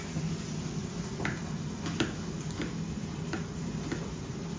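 Metal fork and spoon tapping and scraping in a child's bowl as noodles are cut up and mixed, giving irregular light clicks. A steady low hum runs underneath.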